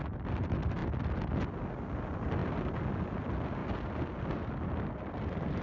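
Strong wind buffeting the microphone, a loud, steady low rumble.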